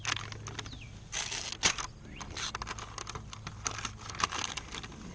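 Protective paper being peeled off a new plexiglass window pane: a run of irregular crackles and rustling as the paper lifts away.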